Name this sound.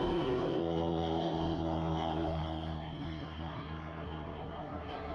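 engine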